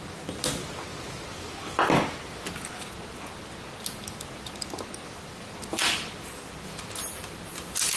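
Short plastic clicks and knocks from hands handling RC wiring, connectors and LEGO Technic parts. There are four clacks, the loudest a double knock about one and a half seconds in, and a few faint ticks between them.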